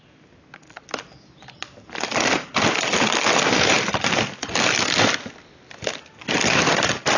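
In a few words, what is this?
chip packet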